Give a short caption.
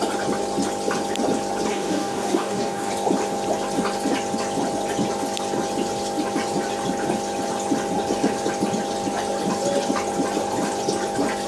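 Aquarium pump humming steadily, with constant small bubbling and trickling of water.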